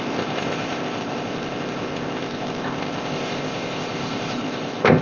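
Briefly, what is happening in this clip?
A Suzuki Every kei van's engine running steadily.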